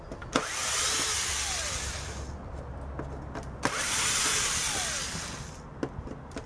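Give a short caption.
Power drill-driver with a T20 Torx bit backing screws out of the plastic hose cover of a Hoover upright vacuum.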